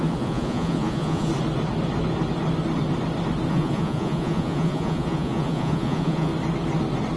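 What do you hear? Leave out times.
Single-straw wrapping and printing machine running steadily, a continuous mechanical hum and clatter.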